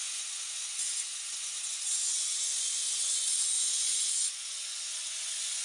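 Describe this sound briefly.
Angle grinder running and grinding steel held in a bench vise: a steady motor whine under a loud grinding hiss.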